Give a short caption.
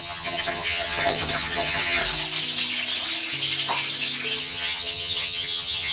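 Whole shallots hitting hot cooking oil in a wok and sizzling.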